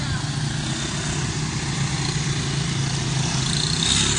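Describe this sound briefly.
Small ATV (quad bike) engines running as the quads circle, a steady low drone.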